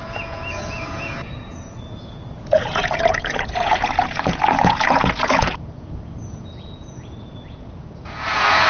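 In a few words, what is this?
pouring liquid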